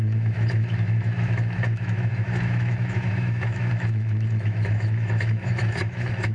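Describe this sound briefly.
Off-road race vehicle's engine running under load, heard from inside the roll-caged cab, its note dropping and rising several times as speed changes. Frequent short rattles and knocks from the vehicle jolting over rough ground.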